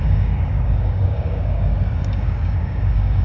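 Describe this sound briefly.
Steady low rumble of a distant diesel locomotive approaching, with no sudden events.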